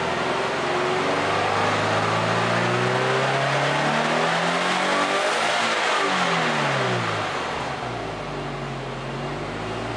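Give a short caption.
Subaru Impreza WRX STI (GDB) 2.0-litre turbocharged flat-four, fully warmed up, heard at the exhaust while being revved in neutral.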